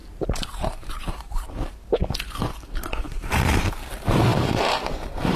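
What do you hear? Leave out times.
A person biting into and chewing a flaky white snack close to a lapel microphone.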